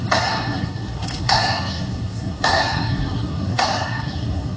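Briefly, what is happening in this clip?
Metronome beats played over a loudspeaker.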